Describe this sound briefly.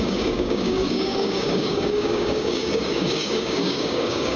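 Hamburg S-Bahn class 472/473 electric multiple unit running past along the platform: a steady noise of wheels on rails with some high squealing tones from the wheels.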